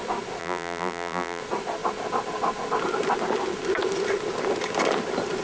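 A Perdiguero de Burgos (Burgos pointer) hunting dog panting hard in quick, even breaths, about three a second. A single sharp click about halfway through.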